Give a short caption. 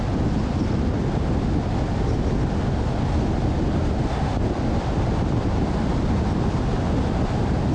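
Steady road noise of a car driving at highway speed: a low, even rush of tyres and wind on the microphone.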